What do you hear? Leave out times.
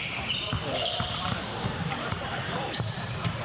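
Live gym game sound: a basketball bouncing on a hardwood court again and again over indistinct voices of players and spectators, all echoing in a large hall.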